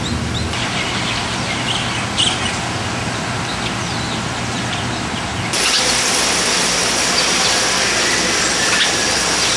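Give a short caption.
Outdoor ambience: a steady low rumble with scattered faint bird chirps.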